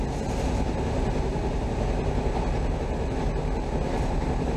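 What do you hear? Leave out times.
Chicago CTA Orange Line rapid-transit train running at speed on its rails, heard from inside the car as a steady, low rumble.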